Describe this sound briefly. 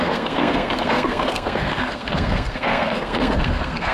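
Hardtail mountain bike ridden uphill over slickrock and loose stones: tyres crunching and the bike rattling with many small, irregular knocks.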